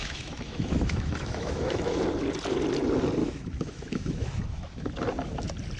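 Anchor line paying out over the side of a kayak as the anchor is dropped, with a rasping rush of rope about two seconds in and a few knocks on the hull. Wind buffets the microphone throughout.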